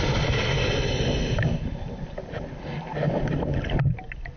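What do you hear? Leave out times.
Scuba regulator breathing recorded underwater.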